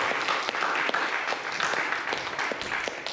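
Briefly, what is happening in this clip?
Audience applauding, with many quick overlapping claps.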